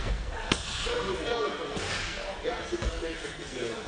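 Bodies and hands slapping onto the training mat as wrestlers are thrown and break their falls: a few sharp smacks, the clearest about a second in and again about two seconds in, over voices in the hall.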